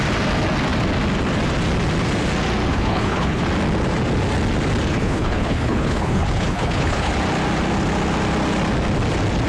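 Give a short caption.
Racing kart engine running at race pace, very loud and steady, its faint engine pitch rising and falling with the throttle.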